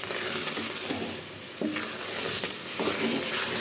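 Thick paneer butter malai gravy sizzling in a kadhai as a wooden spatula stirs it, with a few short scrapes against the pan.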